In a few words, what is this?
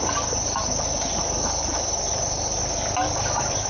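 water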